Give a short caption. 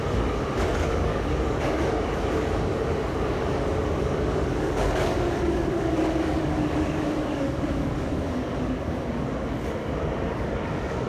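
Interior running noise of an Em-series metro car (81-501/502/503) slowing into a station: the motor whine falls steadily in pitch as the train decelerates.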